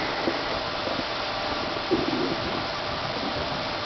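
A Bengal cat's brief, soft coo-like trill about two seconds in, over faint room hiss, with a couple of light taps near the start.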